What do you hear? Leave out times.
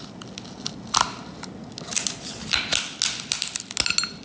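Rotten wooden handle of an old rusty cleaver being worked loose and pulled off its metal tang by hand: scattered dry cracks, crackles and sharp clicks of splitting wood and metal.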